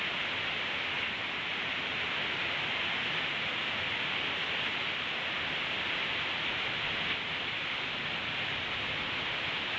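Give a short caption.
Heavy rain falling steadily, a dense even hiss.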